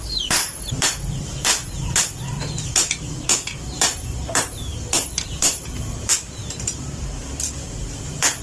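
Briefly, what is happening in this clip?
Hand hammer forging a red-hot steel knife blade on a small block anvil.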